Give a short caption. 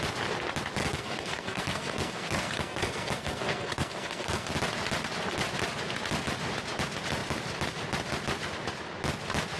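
Maltese daytime 'beraq' aerial fireworks.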